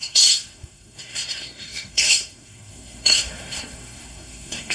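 Sharpened steel Toro TimeMaster mower blades being handled, with about six short metallic clinks and scrapes spread unevenly; the loudest comes just under half a second in.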